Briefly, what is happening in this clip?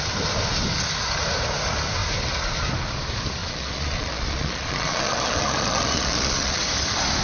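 1928 Holt Model 36 pull-type combine at work: its engine and threshing machinery run steadily, together with the crawler tractor pulling it.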